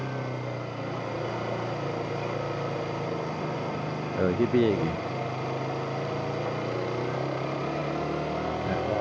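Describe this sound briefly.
Single-cylinder four-stroke motorcycle engine running at steady revs under way.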